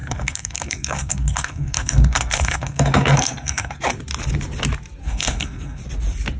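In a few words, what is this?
foil wrapper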